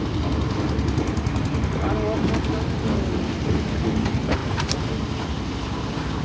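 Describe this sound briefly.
Steady low engine rumble, with a few sharp knocks scattered through it.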